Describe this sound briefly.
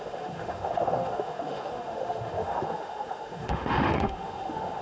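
Muffled underwater noise through an action camera's waterproof housing: a continuous gurgling rush of water and air bubbles.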